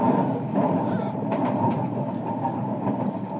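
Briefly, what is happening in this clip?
Running noise heard inside a JR Kyushu 305 series electric train's motor car, which has Toshiba permanent-magnet synchronous traction motors: a steady rumble while under way, with the wheels clicking over rail joints at uneven intervals.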